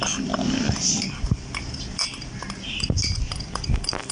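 A metal spoon clinking and knocking against a glass mixing bowl and spice containers, in a few scattered, uneven taps.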